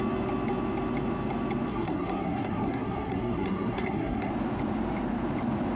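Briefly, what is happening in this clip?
Triple-chime mantel clock.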